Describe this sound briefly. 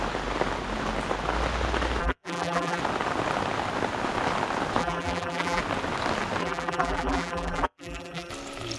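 Steady heavy rain, heard in a chain of short clips that each start and stop abruptly.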